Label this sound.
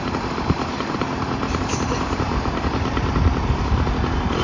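dirt bike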